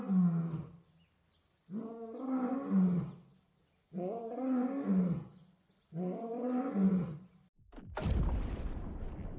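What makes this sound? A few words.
bumblebee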